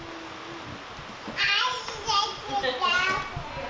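Speech only: a high-pitched voice, like a child's, talking among the guests for a couple of seconds from about one and a half seconds in.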